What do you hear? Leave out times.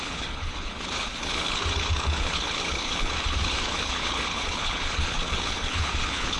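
Off-road go-kart with a torque converter drive running at speed over a dirt road: the small engine runs steadily under a heavy low rumble of wind buffeting the microphone.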